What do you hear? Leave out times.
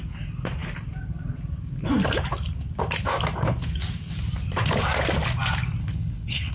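A small monkey scrambling out of a plastic basin of water and leaping onto a large ceramic jar: splashes, scuffles and knocks.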